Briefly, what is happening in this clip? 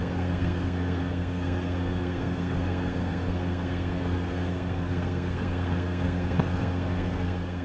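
Sharp clicks and knocks as the landing net and gear are handled in the boat.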